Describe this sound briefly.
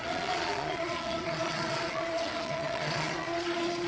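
Hand milking of a cow: thin streams of milk squirting into a plastic bucket, under a steady motor-like hum with two held tones.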